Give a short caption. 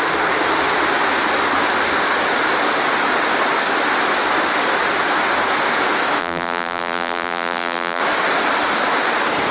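Rain falling steadily over rooftops and trees: a constant, even hiss.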